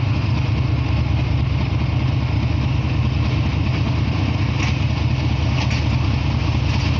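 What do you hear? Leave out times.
GEU40 diesel-electric locomotive's engine running with a steady low throb as it pulls away and draws slowly nearer, growing a little louder.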